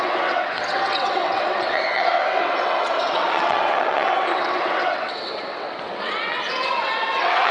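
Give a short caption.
Basketball game sound on an indoor hardwood court: the ball bouncing and short impacts from play, under continuous voices from the arena.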